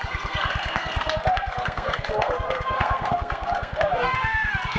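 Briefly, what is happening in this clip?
Football crowd shouting and cheering: many overlapping voices with long rising-and-falling yells, over a rapid, even low pulsing hum.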